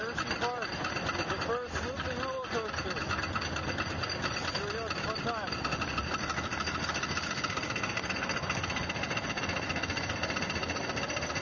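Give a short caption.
The Sooperdooperlooper steel roller coaster train rattling and clattering along its track, heard continuously and loudly from a seat on the train.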